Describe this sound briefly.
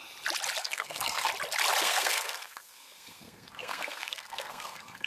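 Shallow pond water splashing and sloshing in irregular bursts as a released sturgeon is let go and swims off at the surface near the bank.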